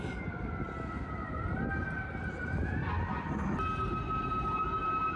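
Emergency vehicle siren wailing slowly, its pitch falling, then rising, then holding steady, over the low noise of street traffic. A short blast sounds near the end.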